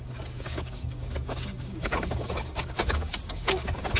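Brown paper shopping bag rustling and knocking, with a few sharp clicks from about two seconds in, as a plush toy stuck inside it is tugged out, over a steady low car-cabin rumble.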